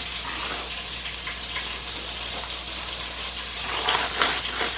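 Steady low sizzle of ribs frying slowly in a pan, with a few brief rustles about three and a half seconds in as a paper towel is rubbed over the top of a cornbread in a cast-iron skillet.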